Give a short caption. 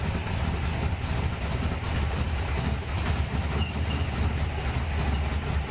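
1970 Plymouth Duster's 440 big-block V8 running steadily at low speed while the car backs out.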